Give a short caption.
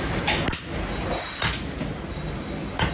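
Heavy butcher's knife chopping goat meat into pieces on a wooden chopping block.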